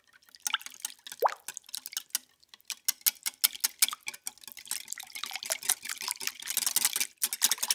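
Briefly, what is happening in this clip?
Wire whisk beating an egg yolk mixture in a glass bowl: fast, even wet clicking of the wires against the glass. A few taps come first.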